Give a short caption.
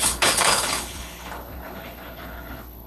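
A Beyblade spinning top and its launcher being test-launched on a laminate floor: a series of sharp plastic clicks and clatters.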